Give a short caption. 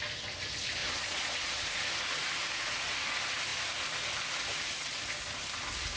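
Chopped onion, garlic and ginger sizzling in hot vegetable oil in a pan.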